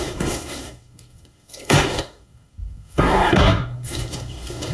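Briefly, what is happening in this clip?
Packing tape being cut on a cardboard shipping box and the box being handled open: scraping and rustling of tape and cardboard, with a few sharp knocks of the box.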